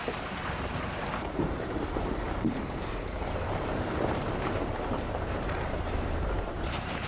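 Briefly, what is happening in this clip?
Heavy loaded lorry's diesel engine running as the truck creeps slowly round a tight hairpin bend, a steady low drone.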